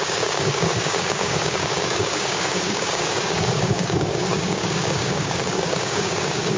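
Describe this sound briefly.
Torrential rain from a thunderstorm.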